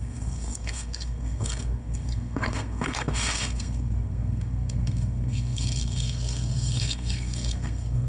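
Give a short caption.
Brown paper strip being handled and pressed onto a book cover's spine, with crackling and tearing of paper and small scissors snipping off the excess, as a string of sharp clicks and rustles.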